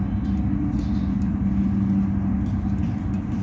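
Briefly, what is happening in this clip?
Steady low mechanical hum with a rumble beneath it, with faint short high ticks scattered through it.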